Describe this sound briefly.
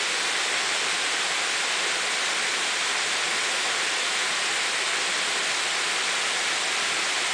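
Small waterfall: several thin streams of water falling down a rock cliff and splashing into a pool, a steady hiss that does not change.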